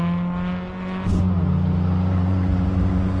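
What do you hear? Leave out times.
A car engine revving hard during drifting.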